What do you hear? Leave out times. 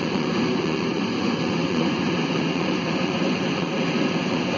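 Toyota Camry NASCAR race car's V8 engine running loud and steady at idle with the hood open.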